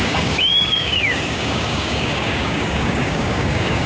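Steady rushing noise of a muddy flash flood flowing down a slope. About a second in, a short high whistle rises and falls over it.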